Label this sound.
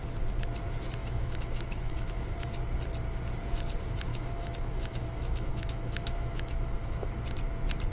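scissors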